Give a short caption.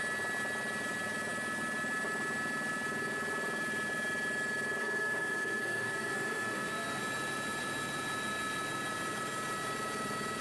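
Aircraft engine running steadily and loudly, with several high steady whining tones above a dense drone.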